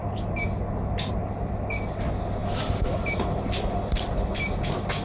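Steady electrical hum from an induction brazing machine, with a short high beep repeating about every second and a half and scattered small metallic clicks and taps as the saw blade and silver brazing rod are worked at the coil; one louder knock about three seconds in.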